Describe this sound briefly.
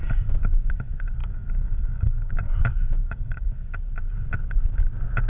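Skis hissing and scraping through snow while wind buffets a body-worn action camera's microphone, with frequent small clicks and knocks and a faint steady high whine throughout.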